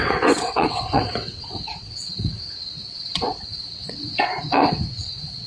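A dog panting quickly close by, over the steady high-pitched chirring of insects, with one short louder sound about four and a half seconds in.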